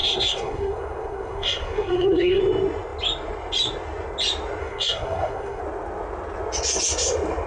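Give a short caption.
A small flock of pet budgerigars chirping and chattering, with many quick, overlapping high chirps and soft warbling between them.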